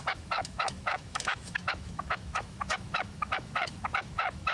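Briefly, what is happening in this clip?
Red-legged partridge calling.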